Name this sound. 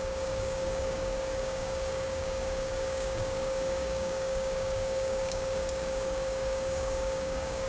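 hum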